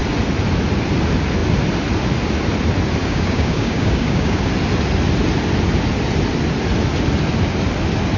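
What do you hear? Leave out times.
Swat River in heavy flood: muddy floodwater rushing and churning against a washed-out road bank, a steady, dense rushing noise with no let-up.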